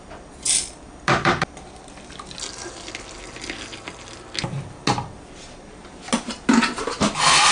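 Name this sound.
dishes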